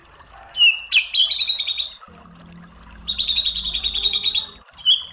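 White-rumped shama (murai batu) singing: fast trills of rapidly repeated high notes broken by short pauses, with a sharp upswept note before each new trill.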